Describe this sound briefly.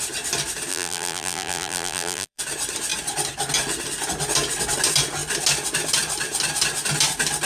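A plastic scraper scraping thick batter from a metal mixing bowl into a pot of near-boiling milk, over the steady sizzle of the hot milk.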